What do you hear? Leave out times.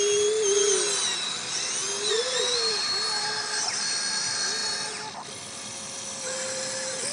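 Radio-controlled toy excavator's electric motors whining in short runs as the boom, arm and bucket move to dig sand, the pitch rising and dipping from one movement to the next.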